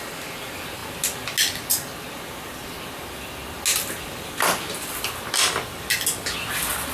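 Light sharp clicks and taps, about nine of them scattered irregularly, from a small circuit board and parts being handled and set down on a workbench; two louder clicks come near the middle.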